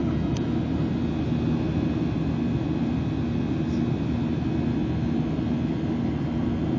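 Steady rumble of a Boeing 737's jet engines during the climb after takeoff, heard inside the cabin over the wing. It is heaviest in the low end, with faint steady tones above, and does not change.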